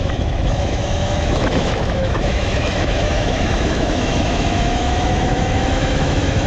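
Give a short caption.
Talaria Sting R electric dirt bike being ridden: a steady rush of wind and road noise, with the electric motor's whine rising and falling in pitch as the bike speeds up and slows.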